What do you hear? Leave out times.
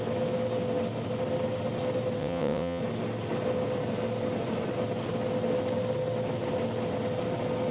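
New Holland FX28 self-propelled forage harvester chopping standing corn, heard from inside the cab: a constant drone of engine and cutterhead under load with a steady hum.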